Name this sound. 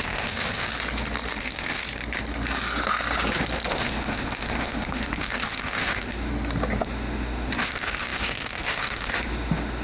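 plastic bag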